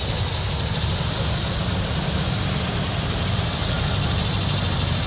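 Steady low rumble of outdoor street noise, with a few short, faint high chirps in the middle.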